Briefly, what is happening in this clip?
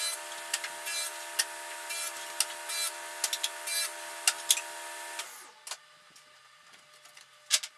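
Table saw running with a steady whine while a thin quarter-inch plywood panel is fed through and cut in two, with sharp clicks over the motor.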